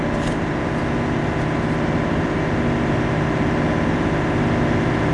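Steady mechanical hum with a faint hiss and a few fixed tones, like background shop machinery; a faint click just after the start.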